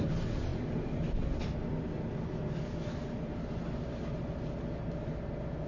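MAN Lions City bus's diesel engine and drivetrain running steadily under way, a low drone with a faint steady whine over it. A single thump about a second in.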